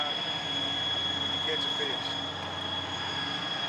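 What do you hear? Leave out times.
A steady high-pitched whine with a lower steady hum beneath it.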